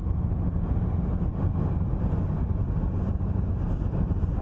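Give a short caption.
Vehicle engine and road noise from a car driving steadily along a road, a constant low hum with no change in pace.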